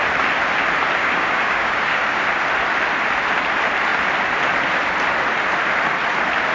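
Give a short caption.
A large audience applauding steadily for about half a minute, with a few voices calling out now and then.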